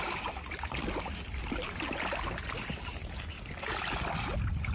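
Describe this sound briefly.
Otter swimming in a small pool, the water sloshing and splashing in irregular bursts.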